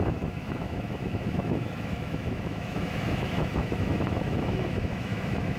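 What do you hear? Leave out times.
Small engine of a light vehicle running steadily while it is ridden along a road, with a faint steady whine over a low rumble and a few brief dips in level.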